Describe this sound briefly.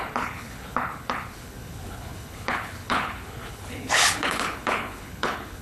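Chalk writing on a blackboard: irregular sharp taps as the chalk strikes the board, with short scratchy strokes between them.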